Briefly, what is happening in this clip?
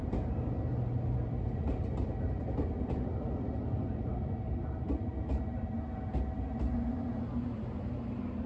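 JR Kyushu 783 series electric train rolling past, with a steady hum and irregular sharp clicks of wheels over rail joints.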